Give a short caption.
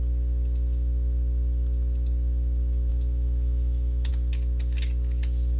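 Scattered computer mouse clicks and keyboard keystrokes, about ten in all, as a dimension value is clicked and typed in, over a steady low hum.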